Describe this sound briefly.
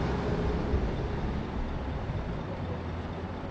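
Street traffic noise.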